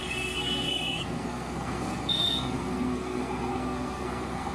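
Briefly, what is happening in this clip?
Volvo double-drum asphalt roller's diesel engine running steadily as it works over fresh asphalt.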